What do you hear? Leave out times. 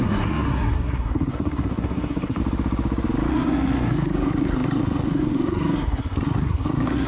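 Motocross motorcycle engine noise, revving again and again, with the pitch rising and falling throughout.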